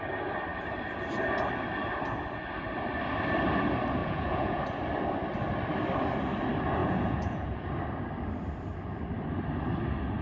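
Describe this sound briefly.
British Airways jet airliner taking off, its engines at takeoff power.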